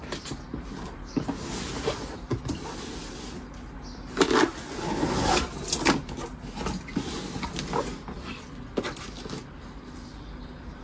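Cardboard packaging box being handled and opened: scattered taps and knocks, and about halfway through a louder scraping slide of cardboard on cardboard as the lid comes off, followed by light rustling of the packing inside.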